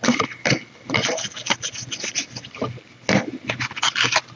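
Trading cards being handled and flipped through by hand: a run of faint, irregular clicks and swishes of card edges sliding and snapping against each other, the sharpest about three seconds in.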